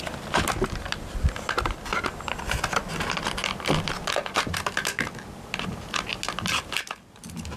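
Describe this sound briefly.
Scissors snipping through a toy blister pack, the cardboard backing and clear plastic bubble crackling and crinkling in a string of sharp clicks.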